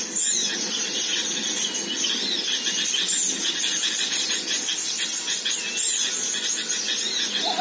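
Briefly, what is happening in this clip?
Small songbirds calling.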